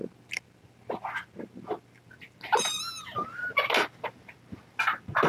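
Cat meowing once about three seconds in, among light rustling and sharp clicks and knocks, the loudest of them about four seconds in.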